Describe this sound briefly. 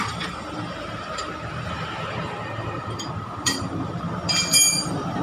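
Metal tools and motorcycle parts clinking as the mechanic works on the engine mounting.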